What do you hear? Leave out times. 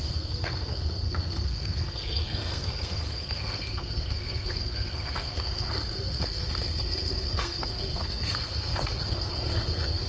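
Forest insects droning steadily at one high pitch, a continuous background chorus.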